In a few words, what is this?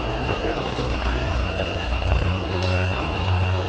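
rain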